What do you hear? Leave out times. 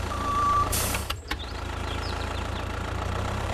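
Low, steady tractor engine drone as the toy tractor tows its trailers.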